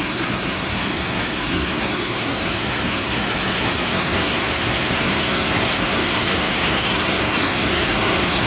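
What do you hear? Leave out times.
Steady, even outdoor hiss, strongest in the high range.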